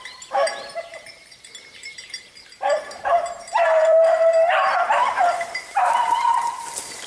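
Beagle baying in repeated calls, several short and one longer drawn-out call about three and a half seconds in: a hound giving tongue while trailing a hare.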